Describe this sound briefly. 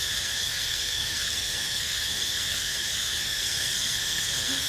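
Steady insect chorus: a constant high chirring held at a few even pitches, over a low rumble.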